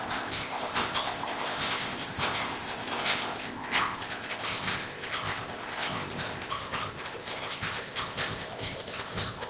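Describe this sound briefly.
Traditional belt-driven pulverizer mill running and grinding turmeric to powder: a loud steady machine noise with a constant irregular clatter from the belts and grinding works.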